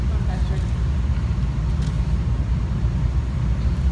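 Steady low rumble of room background noise, with a faint click about two seconds in.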